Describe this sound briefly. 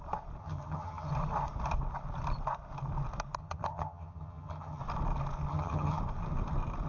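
Mountain bike riding fast down a rough, stony dirt track: tyres rolling over gravel and the bike and camera mount rattling and jolting over the bumps, with wind rushing over the microphone.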